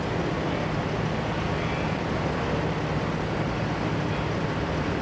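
Heavy-haul tractor truck's diesel engine running steadily with a low hum as the truck crawls slowly past, over a steady street noise.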